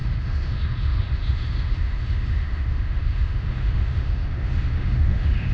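Pair of Class 37 diesel locomotives approaching: a low engine rumble growing steadily louder, with a faint steady high whine above it. A few faint bird chirps sound about a second in.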